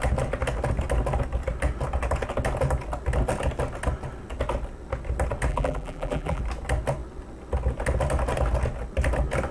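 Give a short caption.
Typing on a computer keyboard: irregular runs of key clicks, broken by short pauses.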